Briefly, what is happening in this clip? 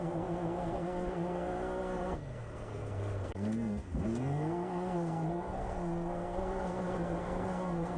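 Dirt bike engine revving hard on a timed lap of a dirt track. The revs repeatedly drop and climb again as it brakes and accelerates through the corners.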